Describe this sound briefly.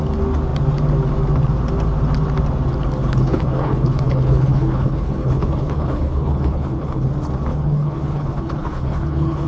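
Land Rover Defender's engine running as the vehicle crawls downhill on a wet, rocky gravel track.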